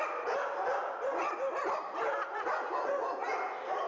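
Several dogs barking and yipping at once, short barks overlapping in a continuous, loud chorus with no break.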